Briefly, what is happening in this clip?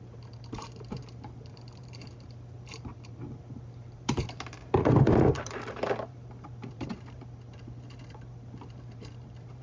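Lineman's pliers twisting bare copper ground wires together: scattered small clicks and scrapes of metal on metal.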